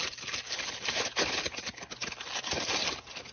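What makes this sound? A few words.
packaging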